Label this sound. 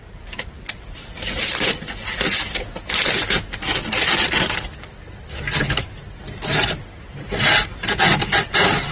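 plastic bag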